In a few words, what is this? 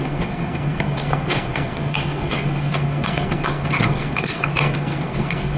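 handled parts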